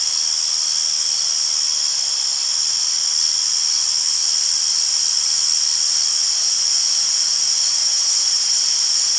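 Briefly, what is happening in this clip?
A chorus of crickets chirping steadily at a high pitch, several overlapping pitches sounding without a break.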